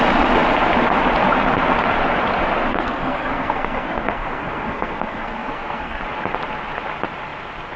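Ambient track's closing texture: an even noisy hiss with scattered clicks and crackles, fading out steadily.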